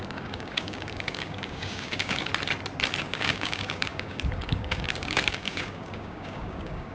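Thin clear plastic sleeve crinkling and crackling as hands open it and take a round sticker out. The crackling is busiest in the middle and dies away about five and a half seconds in.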